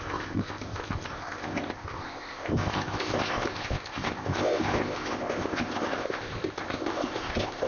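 Water splashing and slapping against a boat's hull as a hooked stingray thrashes at the surface alongside. The splashing gets louder and busier about two and a half seconds in.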